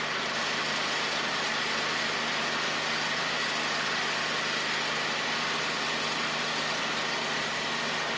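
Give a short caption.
Portable band sawmill's engine idling steadily with a constant hum, not under cutting load.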